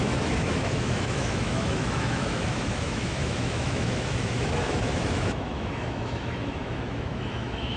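Steady ambient noise of a large airport terminal hall, an even airy rush with a low hum and faint distant voices. About five and a half seconds in, the sound abruptly turns duller as the treble drops away.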